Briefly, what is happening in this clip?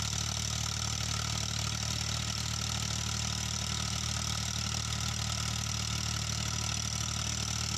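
Tractor diesel engine running steadily while pulling a rotary tiller through the soil.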